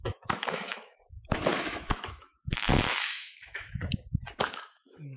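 Fireworks shooting coloured stars into the air: about six sharp pops a second or so apart, each followed by a short hiss.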